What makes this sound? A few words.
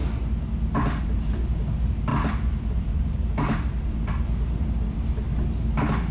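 clicks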